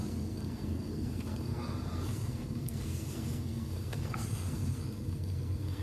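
A steady low hum, with a few faint scuffs and rustles over it.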